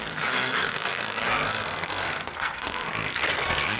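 Clear plastic protective film being peeled off a flat TV screen: a crackling rustle with a few sharp snaps, growing louder in the last second or so as the sheet comes away.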